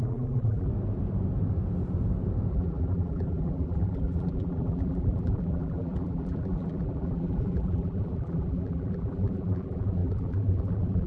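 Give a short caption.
Road and engine noise heard inside a moving car's cabin.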